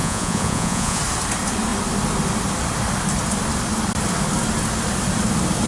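Kettle heating up on its way to the boil: a steady hiss with a few faint crackles.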